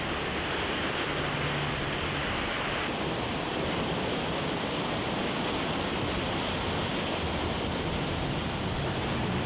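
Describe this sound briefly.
Ocean surf and wind: a steady rushing noise of waves breaking on the rocky shore.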